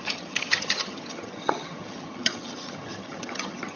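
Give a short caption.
Hands handling small parts on a carbon-fibre multirotor frame while fitting rubber isolation washers around the gimbal's mounting bushings.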